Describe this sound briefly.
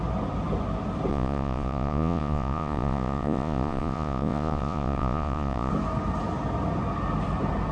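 Singapore MRT East-West Line train running between stations, heard from aboard.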